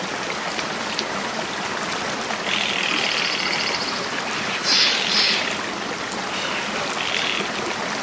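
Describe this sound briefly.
Steady rush of running water.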